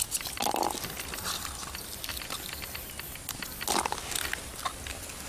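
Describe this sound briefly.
Knife chopping on a wooden board: a few single chops.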